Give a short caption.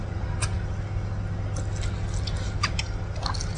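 Close-up eating by hand: wet mouth clicks and smacks of chewing, and fingers squishing and mixing rice with urap and rendang, heard as scattered sharp clicks over a steady low hum.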